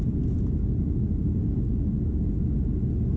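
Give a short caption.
Steady low rumble of a Boeing 737-800's CFM56-7B engines heard inside the passenger cabin, even and unchanging throughout.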